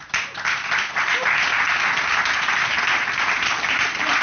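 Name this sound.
applause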